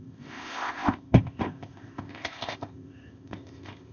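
A VHS cassette being slid out of its cardboard sleeve and handled: a short rustle, then several light plastic clicks and taps.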